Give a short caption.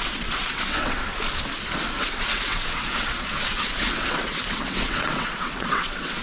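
Bicycle rolling along a dirt trail covered in dry fallen leaves, steady tyre noise with leaves crackling under the wheels.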